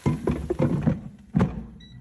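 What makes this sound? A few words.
sizzling meat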